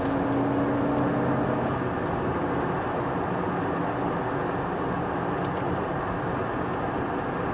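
Steady road and engine noise inside the cabin of a moving Alfa Romeo Stelvio Quadrifoglio, mostly tyre rumble with the twin-turbo V6 underneath. A faint engine tone fades out about two seconds in.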